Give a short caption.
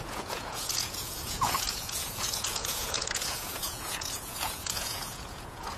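Aerosol spray paint can hissing in repeated bursts of varying length as it sprays onto a corrugated metal wall, with scuffing and rustling in between.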